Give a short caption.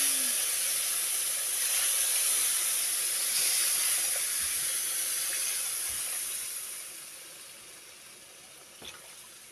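Hot sugar syrup poured into butter-toasted semolina in a hot pan, hissing and sizzling loudly as it hits.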